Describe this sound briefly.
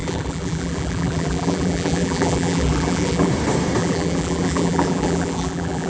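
A Budapest Metro Line 1 train moving off from an underground station.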